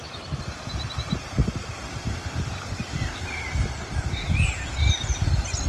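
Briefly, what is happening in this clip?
Small birds chirping and trilling over an outdoor ambience.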